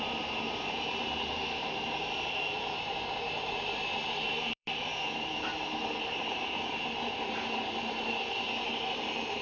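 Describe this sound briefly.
RC helicopter's motor and rotor running at a constant speed: a steady high whine over an even rushing noise.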